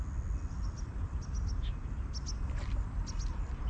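Small birds chirping in short, high calls, several times, over a steady low rumble of wind on the microphone.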